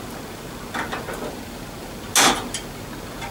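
A sound card being rocked out of its motherboard slot: faint handling rustles, then one sharp click about two-thirds of the way through as the card comes free.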